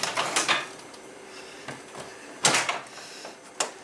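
Metal clicks and scrapes of a nail being worked into a steel garage door hinge as a stand-in for its lost hinge pin. There is a louder scrape a little past halfway and a sharp click near the end.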